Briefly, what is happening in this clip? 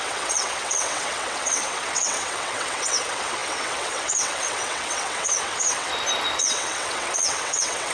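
River rapids rushing steadily.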